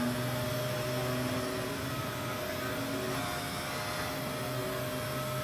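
Robot-held random orbital sander running over a raised-panel cabinet door, its dust-extraction hose drawing air, giving a steady whir and hiss. A sharp click comes right at the end.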